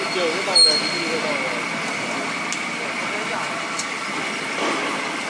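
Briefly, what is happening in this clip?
Electric split-frame pipe cutting and beveling machine running on a steel pipe, its rotating ring carrying the cutter around and cutting, with a steady high whine and scattered clicks of metal chips.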